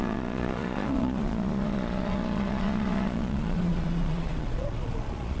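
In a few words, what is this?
car engine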